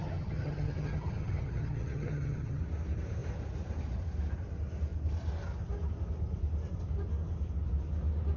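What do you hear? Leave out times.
Freight cars rolling slowly past at close range: a steady low rumble of wheels on rail.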